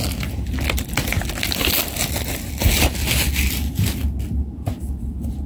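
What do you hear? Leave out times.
Plastic packaging crinkling and tearing as it is pulled off by hand.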